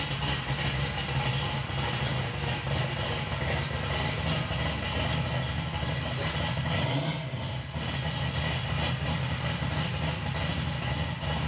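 Fuel-injected 355-cubic-inch V8 of a restored 1949 GMC 100 pickup idling steadily, with a brief dip in its sound about seven seconds in.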